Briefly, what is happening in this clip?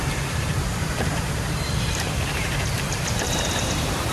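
Steady low outdoor background rumble.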